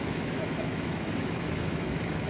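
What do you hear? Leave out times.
Steady low mechanical hum over an even background of outdoor noise.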